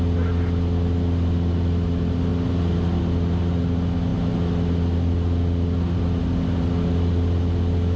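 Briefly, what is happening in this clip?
Cessna 172S's four-cylinder Lycoming engine and propeller running steadily in flight, heard from inside the cabin as an even, low hum.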